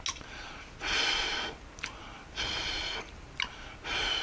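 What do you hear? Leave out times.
A person eating ramen noodles: repeated slurps and sharp breaths through the mouth between mouthfuls of very spicy noodles.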